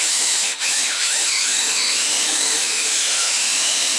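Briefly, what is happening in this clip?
DeWalt cordless drill spinning a paddle mixer through self-leveling floor underlayment in a plastic bucket, with a steady motor whine.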